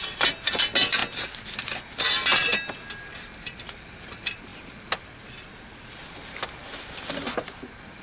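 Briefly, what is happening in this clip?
Metal clinking and knocking from handling parts and tools in an engine bay.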